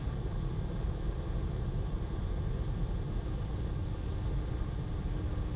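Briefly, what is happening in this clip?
Steady, deep roar of a twin-engine F/A-18 jet in flight, mixed with the rush of air over a camera mounted on the outside of the aircraft.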